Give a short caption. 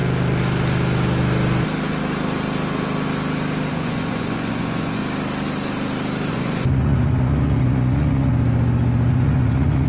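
Engine of a Wood-Mizer portable bandsaw mill running steadily under load as the band blade saws through a squared log.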